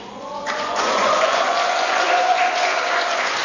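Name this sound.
audience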